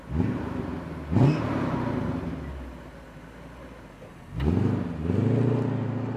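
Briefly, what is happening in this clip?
Mercedes-Benz W126 560SEL's M117 V8 through a loud aftermarket MEC Design 'Earthquake' exhaust, blipped repeatedly while standing still: about a dozen quick revs, each rising sharply and falling back to idle.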